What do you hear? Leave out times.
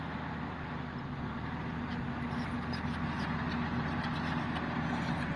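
Diesel engines of heavy earthmoving machinery running steadily close by, a Hamm 311D padfoot roller and a Komatsu D85E-SS bulldozer.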